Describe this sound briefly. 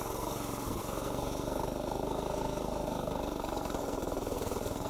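Mini bike's single-cylinder Predator 212-based engine, governor removed, running at full throttle on a top-speed run.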